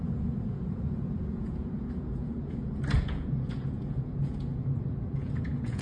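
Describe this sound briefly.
Footsteps and phone-handling noise from someone walking through an empty, carpeted room: a steady low rumble with a few light clicks and knocks scattered through it.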